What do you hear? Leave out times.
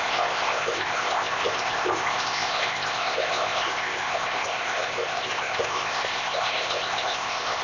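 A small brook flowing over a shallow, stony riffle: a steady, even rush of running water.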